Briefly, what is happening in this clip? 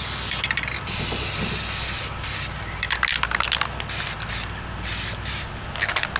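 Aerosol can of Rust-Oleum hammered-finish spray paint hissing in several long sprays.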